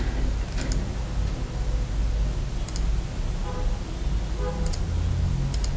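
Computer mouse clicks: a few single sharp clicks spaced a couple of seconds apart, two of them close together near the end, over a low steady hum.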